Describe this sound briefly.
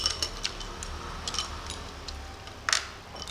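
A person chewing and eating rice and small fried shrimp by hand close to the microphone.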